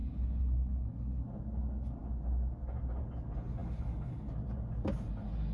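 Steady low background rumble, with faint rustles from a small leather lighter case being handled. There is one light tap about five seconds in as the case is set down on a cutting mat.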